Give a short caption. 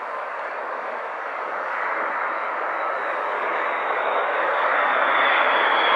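Twin-engine widebody jet airliner on landing approach passing low overhead.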